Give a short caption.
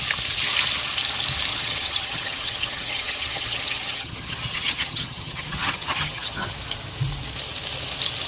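Fish pieces frying in hot mustard oil in a steel kadhai.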